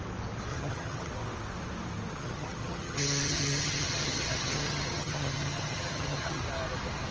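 A man reciting a Muslim prayer (doa) in a low voice, largely covered by a steady low rumble. About two and a half seconds in, a steady hiss joins suddenly.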